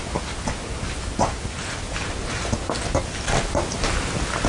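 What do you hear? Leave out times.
Raw young radish greens bibimbap being mixed in a stainless steel mixing bowl with wooden utensils: irregular clicks and knocks of the utensils against the bowl.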